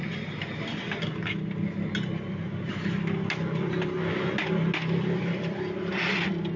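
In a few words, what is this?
printer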